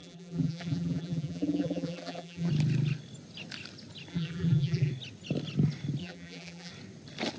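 Tiger growling in about five short, low, pulsing rumbles, each under a second, with scattered sharp clicks between them.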